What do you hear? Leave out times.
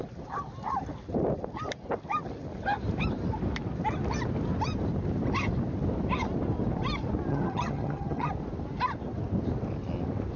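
Low, uneven wind rumble on the microphone.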